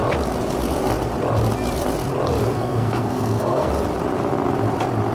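Percussion massage gun running against a person's back and shoulder, a steady low buzz whose strength wavers as the head is pressed in and moved over the body.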